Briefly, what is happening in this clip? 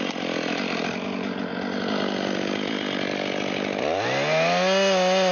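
Chainsaw running at high throttle, cutting into a log.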